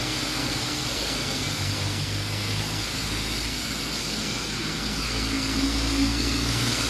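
Road traffic on a wet road: a steady hum of car engines under an even hiss of tyres.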